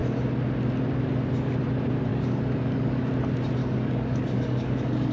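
A steady machine hum from a running motor, a low drone with a fainter higher tone held throughout, with a few light clicks of small parts being handled.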